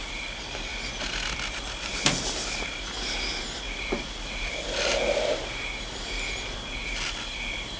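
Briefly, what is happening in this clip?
Crickets chirping steadily in a night-time ambience, a high pulsing trill over a thin steady tone.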